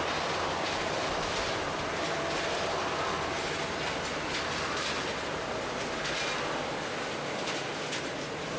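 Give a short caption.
Boeing 737-800's CFM56-7B turbofan engines at taxi power as the airliner rolls past: a steady rumble and hiss with a faint whine, swelling a few times.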